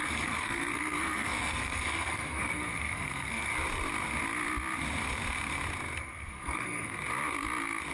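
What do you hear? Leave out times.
Motocross bike engine at race pace, revving up and dropping off again and again through the corners and jumps, heard from an on-board camera on the bike.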